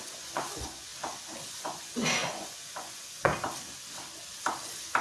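Wooden spatula stirring onions in a stainless steel frying pan of hot oil: short knocks and scrapes against the pan, two or three a second, over a steady sizzle, with one louder knock about three and a half seconds in.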